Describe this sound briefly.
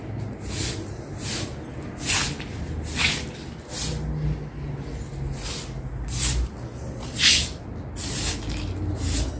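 Straw broom sweeping a concrete floor.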